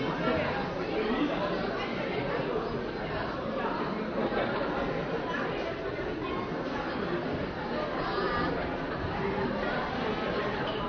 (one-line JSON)
{"title": "mettmann, schule, schüler in der pause - mettmann, schule, schueler in der pause", "description": "aufnahme in der schulpause auf dem schulgelaende\nproject: social ambiences/ listen to the people - in & outdoor nearfield recordings", "latitude": "51.25", "longitude": "6.97", "altitude": "125", "timezone": "GMT+1"}